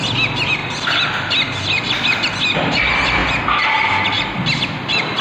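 Budgerigars chirping: a quick run of short, high chirps repeated over and over, with a couple of louder, scratchier calls about two and a half and three and a half seconds in.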